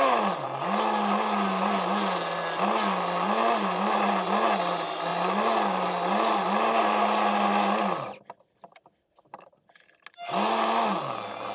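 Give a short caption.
Wood lathe motor running with a bowl blank spinning, its pitch dipping and recovering again and again as a gouge scrapes and cuts into the wood.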